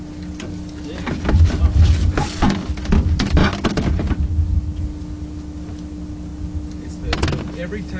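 A burst of knocks and clatter lasting about three seconds, loudest around its middle, over a steady low hum.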